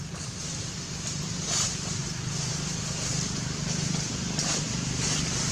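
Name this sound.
engine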